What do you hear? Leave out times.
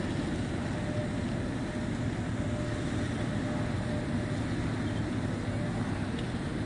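Fire trucks' diesel engines running steadily while pumping water to the hoses and aerial ladder, a low even rumble.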